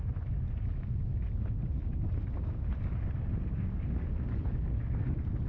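Steady rumble of wind buffeting the camera microphone while a mountain bike rolls over a rough trail, with scattered small clicks and rattles from the tyres and bike.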